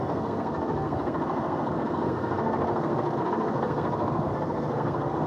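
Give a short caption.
Steady, muffled background noise with no distinct events and no thunder.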